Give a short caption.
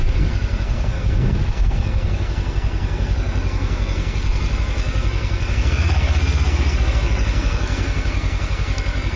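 Kawasaki Versys X-300's parallel-twin engine on the move with wind rush.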